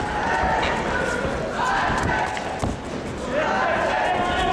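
Sharp smacks of gloved punches and kicks landing in a K-1 kickboxing bout, a handful of separate hits, the clearest a little after the start and about two and a half seconds in. Voices shout throughout from ringside.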